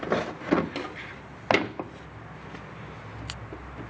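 Hard knocks and clatter of a windshield wiper motor and its linkage being pulled out of the cowl, several in the first two seconds, then a faint click near the end.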